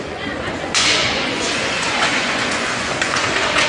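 Ice hockey play in an indoor rink: a sharp puck crack about a second in that rings on in the arena, followed by a few lighter stick-and-puck clicks, over a steady murmur of spectators' voices.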